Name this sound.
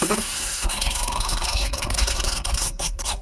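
angle grinder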